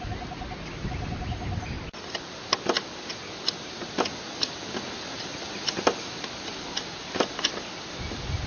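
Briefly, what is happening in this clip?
Road ambience.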